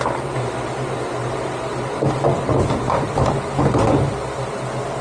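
Hard plastic knocks and clatter as a top-loading washing machine's plastic pulsator is handled and set down into the tub: a few light clicks near the start, then a run of sharp knocks in the second half.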